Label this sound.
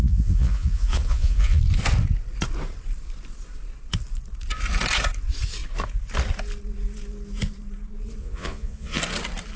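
digging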